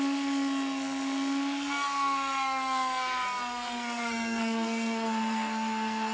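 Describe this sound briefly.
High-speed electric milling spindle starting up and cutting the aluminium vanes of a jet-engine diffuser, with a steady high whine. Its pitch sags while the cutter is in the cut and rises again when it is free.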